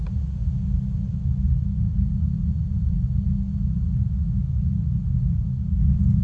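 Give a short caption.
Pseudo-random pink noise test signal limited to the low end (about 20–200 Hz), played into the room as a steady low rumbling hiss.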